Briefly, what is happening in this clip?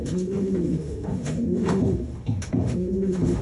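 Racing pigeon cock cooing over and over in a breeding nest box, a run of rising-and-falling coos in courtship of its hen, with scattered small taps.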